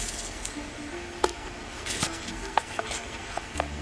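Plastic shrink wrap crinkling as it is peeled off a small cardboard trading-card box, with a few light clicks and taps from handling the box.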